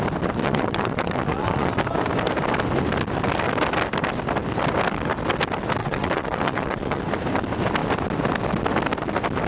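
Rigid inflatable boat (RIB) running fast on the river: a steady rush of engine and water, with wind buffeting the microphone throughout. A little louder near the end.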